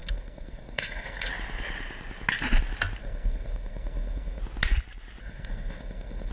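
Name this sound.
shotgun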